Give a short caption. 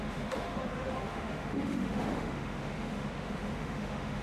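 Steady background din of a busy street market.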